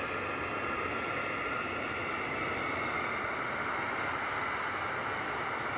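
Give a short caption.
Bombardier Challenger business jet taxiing, its rear-mounted jet engines giving a steady whine at low power, with several high whistling tones that drift slightly in pitch.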